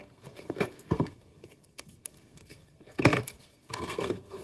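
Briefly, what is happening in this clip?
Cardboard being cut with scissors and handled: irregular snips, taps and scrapes.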